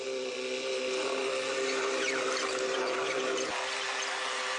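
Narrow-gauge railway train rolling along light track, a steady hum under it. From about two seconds in come repeated high squeals and screeches of steel wheels on the rails. The hum stops shortly before the end.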